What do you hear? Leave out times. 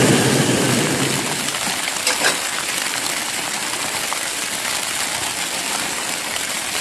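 Rain pattering steadily on a tarp shelter.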